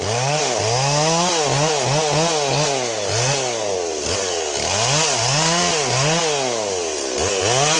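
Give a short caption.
Stihl MS 170 two-stroke chainsaw cutting through a fallen tree trunk, its engine revving up and falling back over and over as the chain bites the wood.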